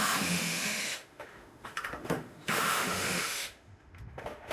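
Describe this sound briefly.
Power driver with a number 3 Phillips bit spinning screws out of a bus body rib.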